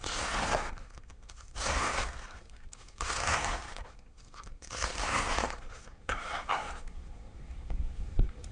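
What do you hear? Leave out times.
Chef's knife cutting through iceberg lettuce on a bamboo cutting board.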